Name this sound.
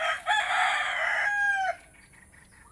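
rooster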